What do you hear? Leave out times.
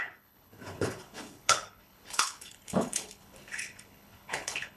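Hen's eggs being cracked one after another and their shells broken open over a glass bowl: a series of sharp, irregular cracks and clicks, with small clinks against the glass.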